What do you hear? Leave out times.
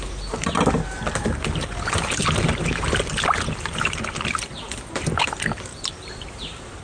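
Vegetables being washed by hand in a plastic basin of water.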